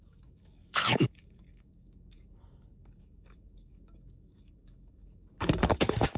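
A bite into a fried chicken sandwich about a second in, then faint chewing. Near the end a loud clatter of knocks and rattles as the camera falls over and tumbles.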